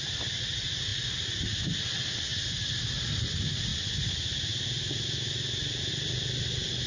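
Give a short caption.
Steady, high-pitched insect chorus buzzing on several even pitches throughout.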